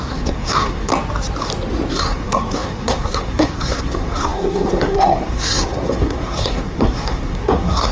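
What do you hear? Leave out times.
Close-miked biting and chewing of raw red bird's-eye chilies pulled off a skewer: irregular sharp, crisp crunches throughout.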